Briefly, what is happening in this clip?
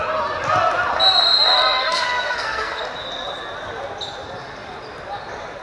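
Basketball game sounds echoing in a large gymnasium: voices of players and spectators calling out, with a basketball bouncing on the hardwood floor and a few short high-pitched squeaks or tones.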